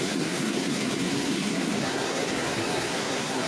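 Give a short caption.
Rushing water running steadily.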